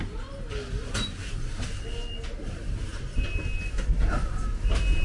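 Tram heard from inside the car, rumbling low as it runs on its rails, with scattered knocks and rattles and a few brief high squeals. It grows a little louder in the second half.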